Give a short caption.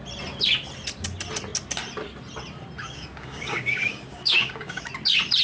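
Newly hatched cockatiel chick peeping from the nest.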